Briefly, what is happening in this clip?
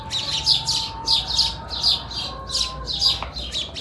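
A knife cutting beets on a wooden cutting board.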